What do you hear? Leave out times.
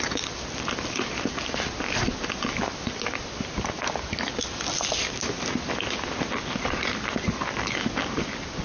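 Close-miked chewing of mouthfuls of strawberry shortcake, soft sponge and whipped cream, with many small irregular wet clicks and smacks of the mouth.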